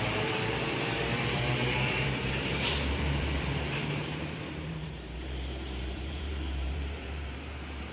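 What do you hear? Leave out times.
Roadside traffic on a highway.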